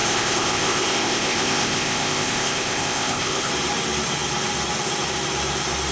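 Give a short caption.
2001 Ford Crown Victoria's 4.6-litre V8 starting up, its revs flaring briefly before settling to a steady idle, running after its broken timing chain guides were replaced.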